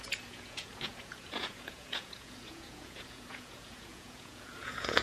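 Close-up chewing of a tortilla quesadilla, with small crisp crunches every so often. Near the end comes a louder noisy swell as she sips coffee from a mug.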